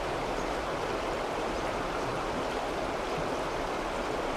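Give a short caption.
Rushing stream: a steady, even wash of flowing water.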